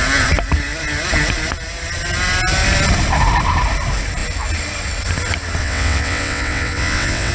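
Racing kart's two-stroke engine at full race pace, heard from on board: the engine note falls off about one and a half and four and a half seconds in as the kart slows for corners, then climbs again as it accelerates out.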